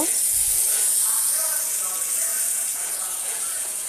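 Thick spice paste of ground sesame and cashew-almond frying in oil in a nonstick kadai, with a steady sizzle as a spatula stirs it. The masala is being sautéed (kosha) to cook it down.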